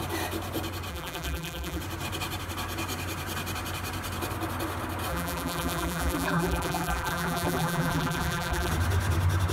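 Colored pencil scratching and rubbing over watercolor-painted paper as it colors and blends. A light knock comes about six and a half seconds in, after which the scratching gets louder.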